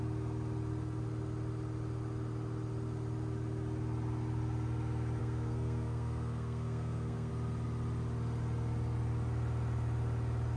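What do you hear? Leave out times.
1951 Cessna 170A's six-cylinder Continental engine and propeller running steadily at cruise, heard as a loud, even drone inside the cabin.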